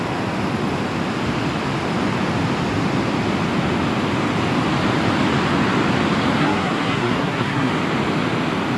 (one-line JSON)
{"title": "Saint-Vincent-sur-Jard, France - Ocean in the distance", "date": "2013-08-10 22:00:00", "description": "Ocean, Vendée, 20 metres, low tide, continuous waves, evening\nby F Fayard - PostProdChahut\nSound Device MixPre - Fostex FR2, MS Neuman KM 140-KM120", "latitude": "46.41", "longitude": "-1.55", "altitude": "4", "timezone": "Europe/Paris"}